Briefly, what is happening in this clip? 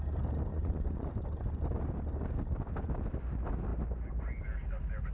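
Wind buffeting an action camera mounted on the outside of a 1977 Jeep Cherokee, over the running of the Jeep as it drives a rough dirt track. There is a steady low rumble throughout.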